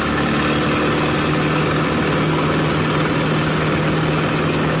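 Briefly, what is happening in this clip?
Mahindra Arjun 605 tractor's four-cylinder diesel engine running hard through a tall upright exhaust stack, heard from the driver's seat at road speed.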